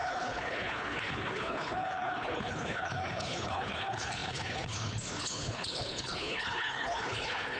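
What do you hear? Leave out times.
Live basketball game sound echoing in a gymnasium: a ball dribbled on the hardwood floor, sneakers squeaking, and indistinct voices of players and onlookers calling out.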